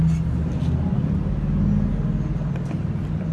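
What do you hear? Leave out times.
Steady low hum of an idling motor-vehicle engine, its pitch wavering slightly, with a few faint clicks.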